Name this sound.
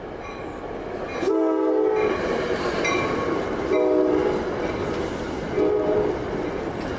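train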